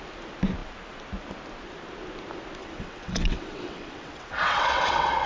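A wild turkey gobbler gobbles once, a single call of just over a second that comes in sharply and trails off near the end. Earlier there are a few faint clicks and knocks.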